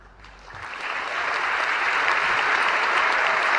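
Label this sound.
applause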